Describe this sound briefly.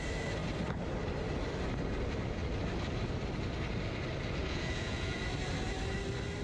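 Volcon Grunt electric motorbike riding on a gravel road: the motor's whine glides up and down in pitch with speed, over a constant rush of wind and tyre noise.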